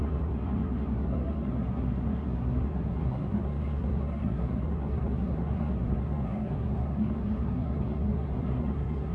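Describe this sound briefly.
Light aircraft engine droning steadily, heard from inside the enclosed cockpit.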